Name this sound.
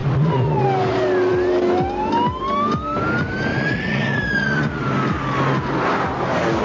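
siren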